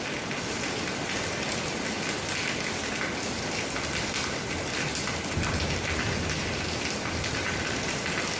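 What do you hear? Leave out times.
Very heavy rain falling steadily on paving and walls, with the sharp taps of individual drops scattered through it.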